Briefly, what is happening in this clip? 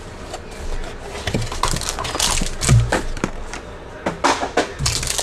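Plastic wrap and foil trading-card pack wrappers being crinkled and torn open by hand as a Panini football card box is opened, in uneven bursts of rustling with a few soft knocks.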